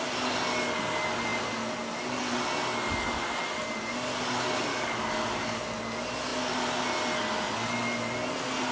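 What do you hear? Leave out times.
Shark Navigator upright vacuum running on carpet, its motor whine steady while the suction noise swells and eases as it is pushed back and forth.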